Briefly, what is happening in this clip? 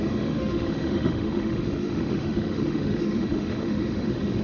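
Steady cabin noise inside a British Airways Boeing 777-200 descending on final approach: a low, even rush of jet engines and airflow, with a faint steady whine over it.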